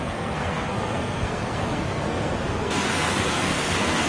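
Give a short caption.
Steady rush of a fast, white-water creek and waterfall.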